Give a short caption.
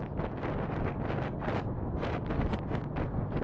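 Motorcycle engine running at a steady cruise.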